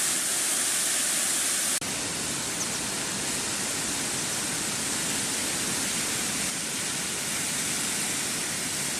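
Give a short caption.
Swollen river in flood.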